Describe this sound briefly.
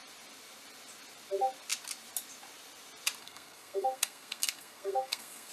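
Scattered sharp clicks of a computer keyboard and mouse, some in quick pairs, with three short, soft pitched blips in between.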